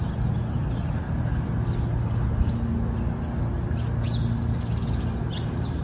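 Street ambience: a steady low rumble with small birds chirping, a few short high chirps in the second half.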